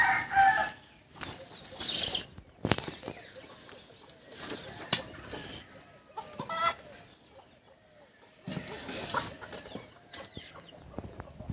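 Chickens clucking, with one call right at the start and another about six and a half seconds in, between short bursts of rustling.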